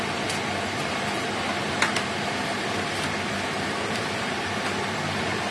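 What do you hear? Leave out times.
Steady fan-like hum and hiss from the kitchen while an empty stainless-steel pan heats on the stove.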